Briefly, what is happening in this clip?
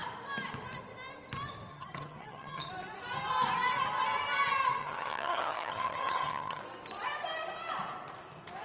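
A basketball being dribbled on a hardwood gym floor, short repeated bounces, under players' and spectators' shouts and calls that echo in the gymnasium.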